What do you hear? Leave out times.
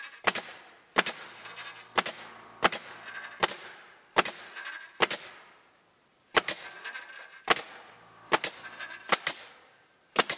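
Senco pneumatic crown stapler firing staples into cedar shingles.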